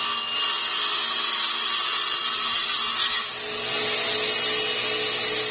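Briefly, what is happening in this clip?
Homemade table saw with a DC 895 motor.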